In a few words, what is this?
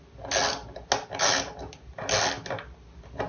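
ratchet wrench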